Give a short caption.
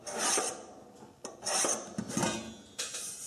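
Metal-tipped scriber drawn along a steel rule across the bottom of a non-stick pie pan, scratching a center line into the coating.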